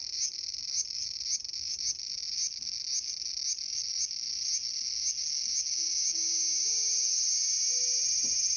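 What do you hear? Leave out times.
Cicada singing in a tree.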